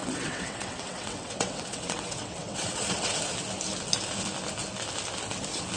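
Sausages sizzling on a wire grill over barbecue coals in a small Hexi stove, a steady hiss that swells for a moment about three seconds in, with a few light clicks.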